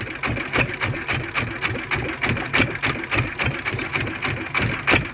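Small wooden fishing boat's engine idling with a fast, even knocking clatter.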